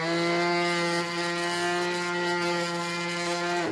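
Small battery-powered electric knife sharpener's motor spinning up into a steady whine as a knife blade is held in its grinding slot, with a higher grinding hiss over it, then spinning down near the end.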